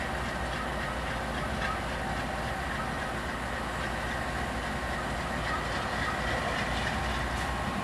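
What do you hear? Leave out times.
Freight train with Union Pacific diesel locomotives rolling past.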